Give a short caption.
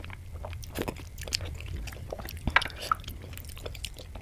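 Close-miked ASMR eating sounds of a soft milky sweet, kheer, being eaten from a spoon: wet chewing and lip smacks with many sharp mouth clicks.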